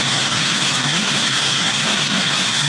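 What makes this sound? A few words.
background noise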